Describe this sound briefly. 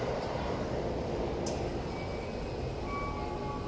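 Keio 9000 series train heard from inside the car as it brakes into a station.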